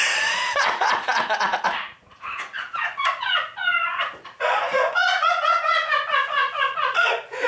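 A man laughing hard and high-pitched in long rapid fits, breaking off briefly about one and a half seconds in and again past the middle.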